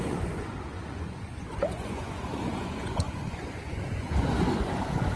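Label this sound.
sea waves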